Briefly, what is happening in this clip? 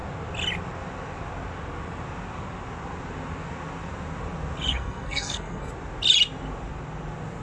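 Pet budgerigars chirping in their cage.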